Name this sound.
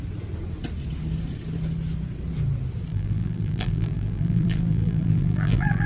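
rooster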